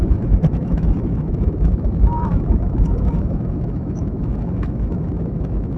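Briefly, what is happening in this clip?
Steady low roar of a jet airliner's engines and rushing air, heard from inside the passenger cabin.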